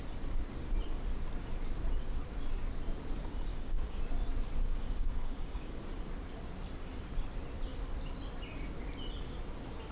(bianaural) sharp corner of the trail. water is dugging deep depressions into the rock and flowing constantly with myriads of trickles. very peaceful atmosphere and soothing sounds of nature.